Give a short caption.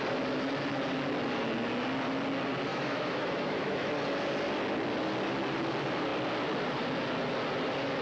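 Engines of several racing three-wheeler ATVs running together, their pitch rising and falling as the riders rev through the corners.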